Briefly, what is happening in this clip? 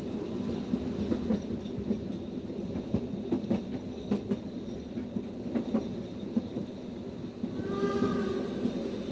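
Narrow-gauge steam train running, heard from an open carriage: a steady rumble with wheels clicking over the rail joints.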